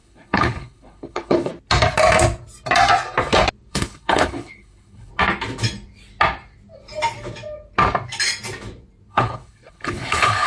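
Plates, a drinking glass and metal and plastic kitchen utensils clattering and clinking as they are unloaded from a dishwasher's cutlery basket and set down on a plastic cutting board. It comes as a string of short clatters with brief silences between them.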